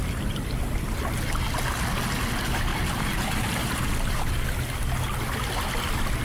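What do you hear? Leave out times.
Small sea waves lapping and washing on a beach.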